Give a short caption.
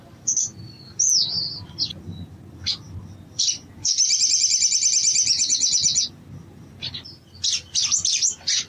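Male olive-backed sunbird singing.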